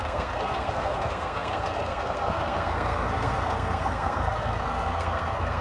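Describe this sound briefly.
Tractor-drawn Sunking potato digger at work: a tractor engine running steadily under load along with the rattle of the digger's shaking elevator and the soil and potatoes tumbling off it.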